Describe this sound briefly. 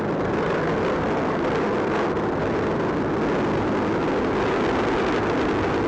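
CH-53 heavy-lift military helicopters flying overhead: loud, steady rotor and turbine noise with a deep rumble. The sound changes abruptly a few times.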